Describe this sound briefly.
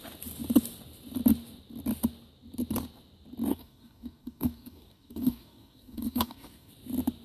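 Gerber Bear Grylls Ultimate survival knife blade carving shavings down a wooden stick.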